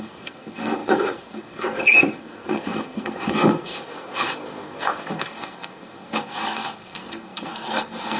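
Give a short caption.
Hand-cranked geared drill boring into a wooden board: faint rasping strokes in short, uneven bursts as the bit cuts the wood.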